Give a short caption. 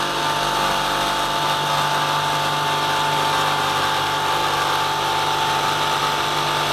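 DeWalt corded jigsaw running steadily as its blade cuts through the steel sheet-metal roof of a VW Kombi.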